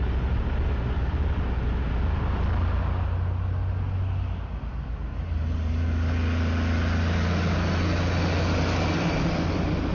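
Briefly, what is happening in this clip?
Diesel engines of loaded logging trucks pulling through an intersection, with traffic around them.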